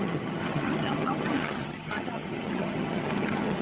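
Airliner cabin ambience aboard a parked Boeing 757-300 during deplaning: a steady low hum from the aircraft's cabin systems, with muffled passenger voices and a few light clicks and rustles.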